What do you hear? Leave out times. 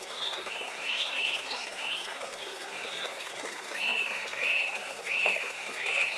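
Steady rush of a waterfall.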